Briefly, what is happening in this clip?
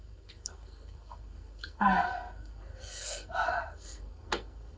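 A person eating with chopsticks: soft chopstick clicks and small mouth sounds.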